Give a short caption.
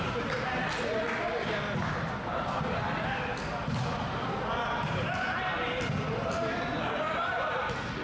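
Volleyball rally in a large gym: repeated sharp smacks of the ball being hit and bouncing, over a steady hubbub of indistinct players' and onlookers' voices.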